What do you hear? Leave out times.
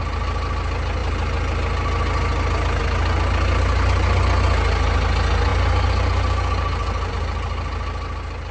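A steady engine-like drone.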